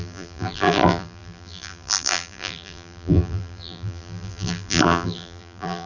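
Knife cutting raw cauliflower florets on a wooden cutting board: a string of separate crisp crunches and snaps as the stems are cut through, with knocks of the blade on the board, the loudest about two-thirds of the way in. Faint short bird chirps sound between the cuts.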